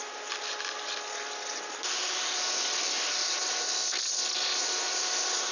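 A garden hose spray nozzle jets water hard onto dirty plastic filter media in a mesh basket, rinsing it clean, starting suddenly about two seconds in. Before that the plastic media pieces clatter as they are handled.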